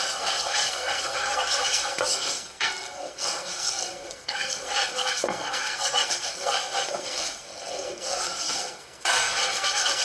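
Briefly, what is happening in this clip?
A wooden spoon stirring and scraping a bubbling butter-and-sugar syrup round a saucepan, with the mixture sizzling as it cooks toward caramel.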